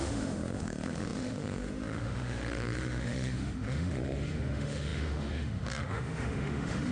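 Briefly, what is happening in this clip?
Motocross dirt bikes racing on a dirt track, several engines running at once and revving up and down as the riders work through the course.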